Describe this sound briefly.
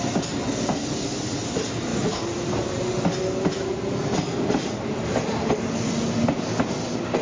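Yagan Railway 6050-series electric train pulling out and passing.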